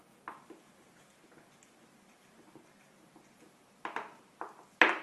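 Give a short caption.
Scattered hard knocks and clicks on a wooden floor, as a Pembroke Welsh corgi puppy noses and pushes her dried hoof chew about.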